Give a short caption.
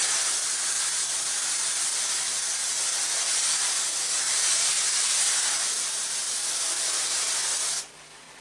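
Airbrush spraying.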